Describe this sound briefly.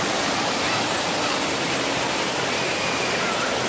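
Waterfall cascading over rocks: a steady rush of white water.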